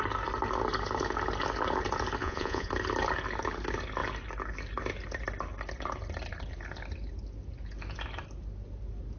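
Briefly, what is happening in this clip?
Tea being poured from a cast-iron teapot into a ceramic mug.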